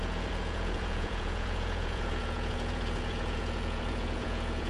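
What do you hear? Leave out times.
Mahindra tractor's diesel engine running steadily as it works the front-end loader, lifting a load of wood slabs.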